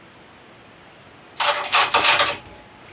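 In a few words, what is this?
milling machine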